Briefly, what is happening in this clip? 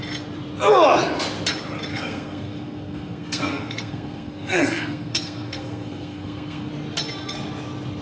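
A cable pulldown machine in use: metal clinks and clicks from the weight stack and cable hardware, with several short voice sounds that fall in pitch.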